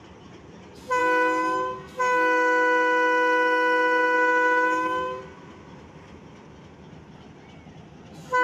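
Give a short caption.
Horn of an HBU-20 diesel locomotive sounding close by: a short toot.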